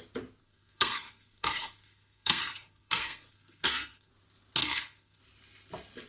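Metal spatula scraping and knocking against a wok while stir-frying kwetiau noodles, in six sharp strokes over the first five seconds, then a few lighter ones near the end.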